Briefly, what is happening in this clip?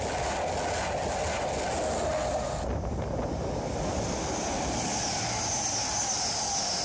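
High-speed train passing at speed, close by.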